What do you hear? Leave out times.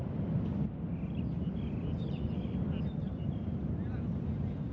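Twin-engine jet airliner passing low overhead on landing approach.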